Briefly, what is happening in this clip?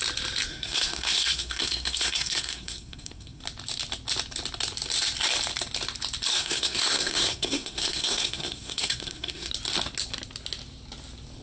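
Foil wrapper of a Panini Prizm baseball card pack crinkling as it is torn open and pulled apart by hand.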